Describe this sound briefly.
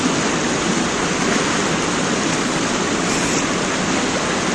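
River water rushing steadily, an even unbroken noise.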